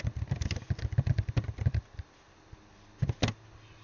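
Computer keyboard typing: a quick run of key clicks for about two seconds as a layer name is typed, then two louder clicks a little after three seconds in.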